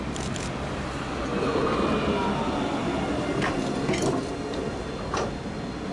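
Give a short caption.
A tram running past on grass-covered track.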